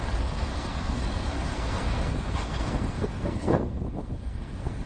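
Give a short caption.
Freight cars of a CSX train rolling past: a steady rumble of steel wheels on rail, with two spells of wheel clicks over rail joints. Wind buffets the microphone, adding a low rumble throughout.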